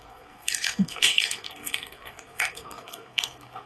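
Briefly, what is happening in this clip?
Blue masking tape being peeled off a bundle of wooden toy axles: an irregular run of crackles and small clicks, with a few sharper knocks as the loose wooden axles drop onto the wooden bench.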